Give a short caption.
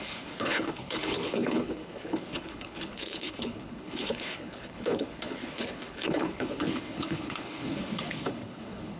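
Hand file rasping across a small metal tube, the diesel heater's fuel pickup pipe, in two long runs of quick, even strokes. Before them come scattered scrapes and clicks of tool work.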